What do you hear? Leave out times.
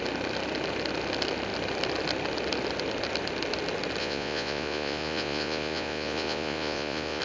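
Buell 1125R's liquid-cooled V-twin engine running while riding, heard under heavy wind rush on the bike-mounted microphone.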